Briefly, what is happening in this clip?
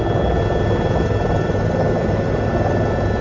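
Helicopter turbine engine and rotor running steadily, heard from inside the cabin: a loud, even low drone with a thin, steady high whine over it.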